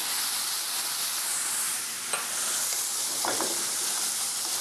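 Shrimp, clams and fish slices sizzling in olive oil in a pan while being stirred with a wooden spatula. The steady frying hiss is broken by a few sharp clicks from the stirring, about two and a half and three and a half seconds in.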